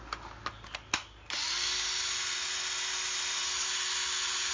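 A few sharp clicks, then a National 12V cordless drill-driver's motor runs at a steady speed with an even whine for about four seconds and stops abruptly.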